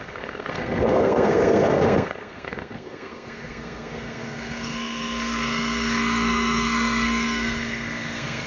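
A home-built 2-ton R22 air-conditioning unit running. A rush of blower supply air hits the microphone for about a second and a half, then the unit's steady hum, with several even tones and a hiss, swells through the middle and eases off near the end.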